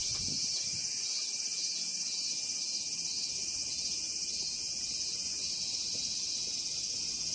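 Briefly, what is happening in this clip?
A chorus of cicadas buzzing steadily at a high pitch.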